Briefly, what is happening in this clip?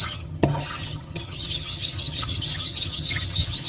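Fork stirring and beating milk into a béchamel roux in a stainless steel pan.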